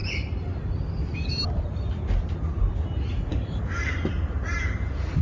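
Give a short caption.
Crow cawing.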